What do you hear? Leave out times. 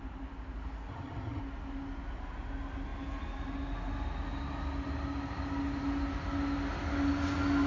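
Freight train approaching and passing at speed.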